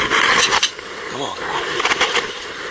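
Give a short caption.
Irregular splashing and rustling as a large hooked steelhead is played at the surface and brought toward a landing net, with clothing brushing against the body-worn camera in bursts.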